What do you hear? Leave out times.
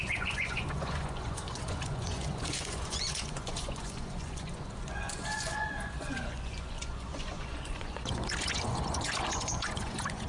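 Water sloshing, splashing and dripping in a large steel bowl as chicken feet are washed by hand.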